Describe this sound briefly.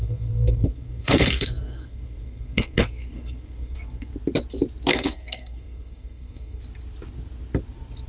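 Light, sharp clicks of a plastic pry pick popping flex-cable connectors off a Samsung Galaxy S21 Ultra's main board and tapping the phone's frame.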